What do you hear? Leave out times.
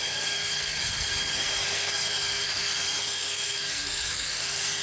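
An electric drill running at steady speed, driving an abrasive sanding disc across a steel motorcycle brake rotor with a steady whine. The disc is grinding rust and glazing off the rotor face to resurface it.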